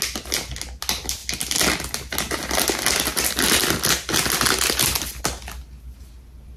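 Packaging crinkling and rustling as it is unwrapped by hand, with many sharp crackles, for about five and a half seconds. It then goes quiet apart from a few faint clicks near the end.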